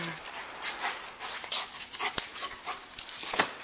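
A dog sniffing in short quick bursts while searching among boxes and bags, with a brief whine at the very start. There are two sharp knocks, about two and a half and three and a half seconds in.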